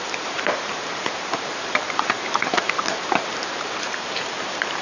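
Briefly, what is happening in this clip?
Bluetick coonhound gnawing on a chew held between its front paws: irregular clicks and crunches of teeth, coming in short clusters with pauses between.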